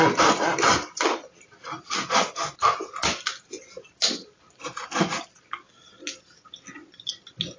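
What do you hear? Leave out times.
Eating pizza: chewing and biting, with the clicks and scrapes of a knife and fork cutting it on a wooden board. Faint overall.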